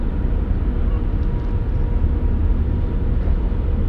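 Large ro-pax ferry's engines and machinery giving a steady deep rumble as the ship arrives in harbour, with a faint steady hum above it.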